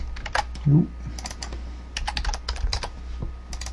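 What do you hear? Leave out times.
Typing on a computer keyboard: irregular runs of keystroke clicks with short pauses, over a steady low hum.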